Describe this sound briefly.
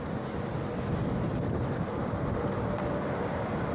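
Jet engines of an Embraer E-Jet on final approach with gear down, a steady rumble that grows louder as it nears.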